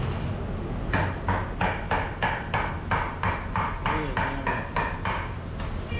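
A baker's hand tool striking naan dough on a steel worktable: a quick, even run of about fourteen ringing metallic taps, some three a second, starting about half a second in and stopping near the end. Under it is a steady low hum.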